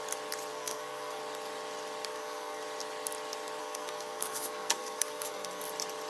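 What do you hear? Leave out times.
Small wooden clicks and snaps as thin laser-cut plywood pieces are broken out of their sheet and handled, scattered irregularly. Under them is a steady machine hum.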